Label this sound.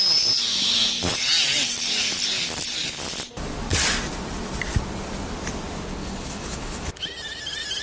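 3D pen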